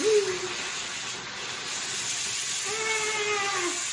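Steam hissing steadily out of an Instant Pot electric pressure cooker's vent as its pressure is released.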